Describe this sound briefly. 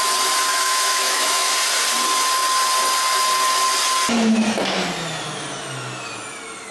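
A TEXUM TVC-30 1800-watt wet and dry canister vacuum cleaner starts up with a rising whine and runs steadily while vacuuming debris off a wooden floor.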